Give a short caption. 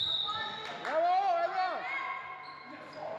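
Players and spectators shouting calls across an indoor handball court, with a handball bouncing on the wooden floor, all echoing in a large sports hall.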